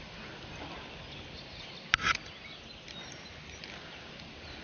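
Spinning reel handled during a retrieve, with one short sharp click about two seconds in, over a steady outdoor background hiss.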